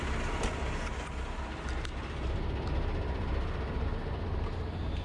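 Steady low rumble and hiss of outdoor noise beside a parked semi-trailer, with a few faint clicks.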